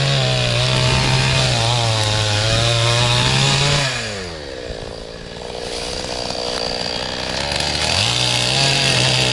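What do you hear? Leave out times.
Two-stroke chainsaw cutting into a birch, its engine running at high revs and dropping back toward idle several times before climbing again.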